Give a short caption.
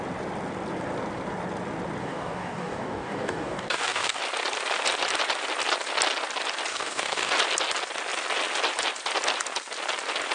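Rain falling in a thunderstorm, a dense hiss of many small drop ticks.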